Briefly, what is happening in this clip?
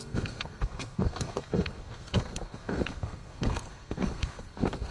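Footsteps on loose, dry dirt, an uneven run of steps scuffing and crunching along the trench floor.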